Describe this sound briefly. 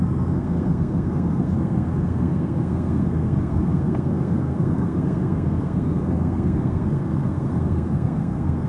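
Airplane cabin noise in flight: the steady, deep, unchanging roar of the engines and rushing air heard from inside the cabin, with a faint high whine that comes and goes.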